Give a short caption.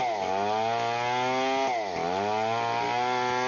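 Stihl 070 two-stroke chainsaw ripping a log lengthwise under full throttle.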